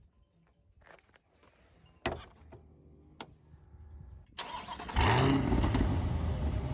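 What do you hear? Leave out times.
Chevrolet C8 Corvette Stingray's mid-mounted 6.2-litre V8. After a few light clicks.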